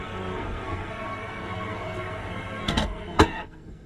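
Electric motor of a motorhome's drop-down bed running steadily with a faint whine as it lowers the bed, with a couple of sharp knocks about three seconds in before the motor stops near the end.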